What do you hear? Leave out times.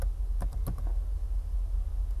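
Typing on a computer keyboard.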